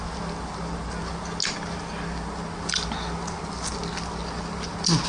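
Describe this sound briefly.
A person chewing raw vegetable salad (shredded carrot and greens).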